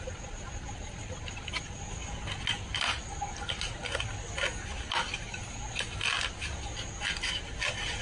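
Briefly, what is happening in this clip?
Irregular sharp clicks and taps of hands handling a 15-inch speaker's metal basket while pressing a freshly glued spider (damper) into place around the voice coil. A faint steady high whine runs underneath.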